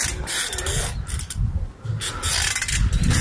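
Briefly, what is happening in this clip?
Bicycle-mounted camera rattling as the bike rides over rough pavement.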